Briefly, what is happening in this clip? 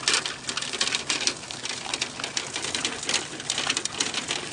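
Dog cart rolling along a paved trail behind two trotting dogs.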